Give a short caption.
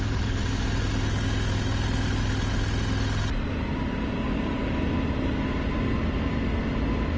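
KTM parallel-twin adventure motorcycle engine running under way, with wind rushing past.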